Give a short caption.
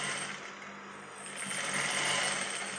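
Juki industrial lockstitch sewing machine running at speed, its needle hammering in a rapid even chatter as fabric is fed through.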